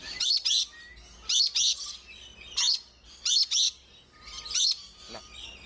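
Lorikeets giving short, shrill screeching calls: about five quick bursts roughly a second apart, some in rapid pairs.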